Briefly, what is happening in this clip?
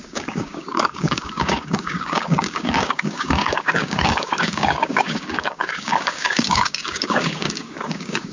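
Donkeys chewing watermelon rind and grass close to the microphone: a continuous run of crunching clicks.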